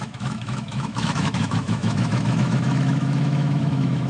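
Car engine idling just after a cold start, with a lumpy, uneven idle that sounds "cammed". About two seconds in it settles into a steadier, slightly louder running.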